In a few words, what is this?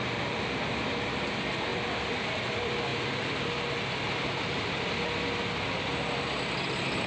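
bus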